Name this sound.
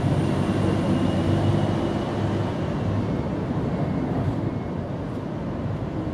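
traffic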